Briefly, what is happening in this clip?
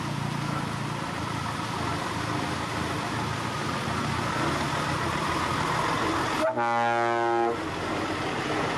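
Heavy lorry's diesel engine running as it approaches.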